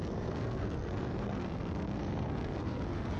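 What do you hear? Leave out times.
Formula Ford race car engine running at speed.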